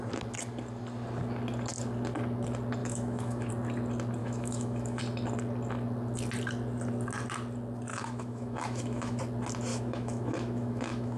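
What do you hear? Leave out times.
Close-up biting and chewing of hard chunks of smoked Liberian clay.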